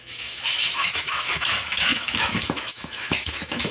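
A dog whimpering and scuffling about, with a run of quick knocks and taps from about one and a half seconds in.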